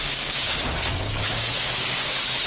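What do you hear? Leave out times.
Rally car at speed on a gravel stage, heard from inside the cabin: a loud, steady hiss of gravel spraying against the underbody and wheel arches, with the engine's drone underneath.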